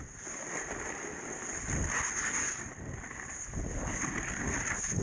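A snowboard ploughing through deep powder, snow spraying over the camera, with wind buffeting the microphone as an uneven rumbling hiss.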